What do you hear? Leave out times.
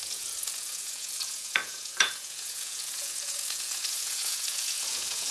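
Sliced shallots sizzling in hot olive oil in a cast-iron skillet, the sizzle starting at once and building steadily.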